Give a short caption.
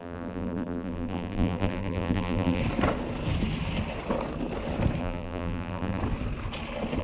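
Mountain bike ridden over a dry trail: tyres crunching on fallen bamboo leaves and dirt, with wind rushing over the microphone and louder knocks several times as the bike rolls over rocks.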